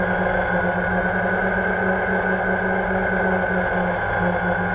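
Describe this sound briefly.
Multirotor drone's electric motors and propellers running with a steady, unchanging whine, heard from the camera carried on the drone.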